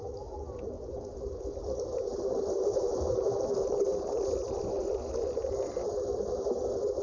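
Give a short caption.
Underwater ambience.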